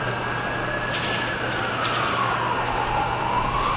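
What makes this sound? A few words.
siren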